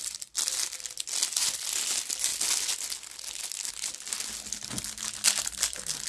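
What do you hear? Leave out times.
Plastic packaging crinkling and rustling as items are handled in a cardboard box, in long stretches with short lulls.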